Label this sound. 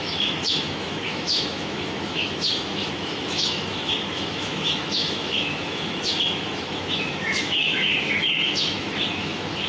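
bird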